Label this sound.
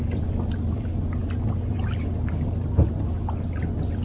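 fish splash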